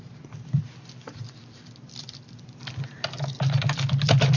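Quick clicking and tapping at a desk: one sharp click under a second in, then a dense run of rapid clicks near the end.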